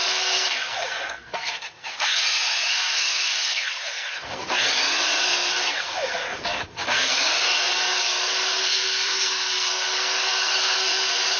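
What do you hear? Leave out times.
DeWalt sliding compound miter saw spinning up with a rising whine and cutting through wood, started several times in quick succession.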